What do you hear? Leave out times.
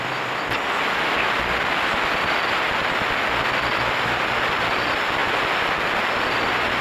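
Steady outdoor hiss, like wind in foliage.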